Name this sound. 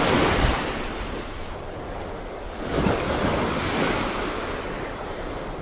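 sea waves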